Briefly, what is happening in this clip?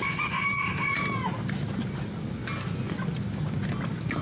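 Chickens clucking.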